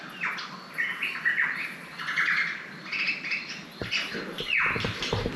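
Superb lyrebird singing, a rapid run of varied whistles and chirps, many sweeping quickly downward: its mimicry of other birds' calls. Low rustling knocks in the last two seconds.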